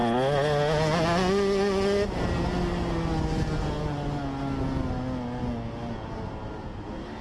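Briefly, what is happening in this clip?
Motocross bike engine heard from on board, revving up through the gears and dropping off again several times as it is ridden round the dirt track.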